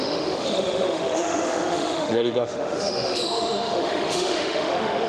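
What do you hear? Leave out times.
Echoing sports-hall sound of a basketball game: indistinct players' voices and calls, with a basketball bouncing on the court floor.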